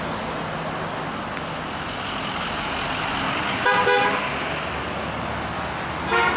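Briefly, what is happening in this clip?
Car horns honking from passing motorists in support of street marchers.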